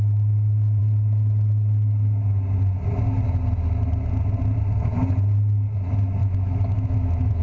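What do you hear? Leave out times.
Race truck's engine running steadily at a low, even pitch, heard from inside the caged cab, with a few light rattles.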